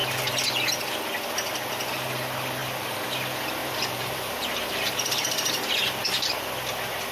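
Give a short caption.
Budgerigars in an aviary chirping, with short high chirps coming in scattered clusters over a low steady hum.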